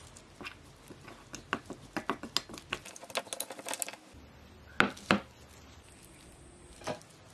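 Metal spoon clicking and scraping against a glass bowl while stirring a wet chilli masala paste: a quick, irregular run of small clicks, then a couple of louder taps.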